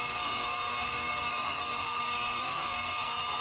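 Small USB-powered sensor vacuum from a Delkin DSLR cleaning kit running steadily, its brush nozzle drawing dust from inside a camera's lens mount. It gives a steady motor whine over an airy hiss.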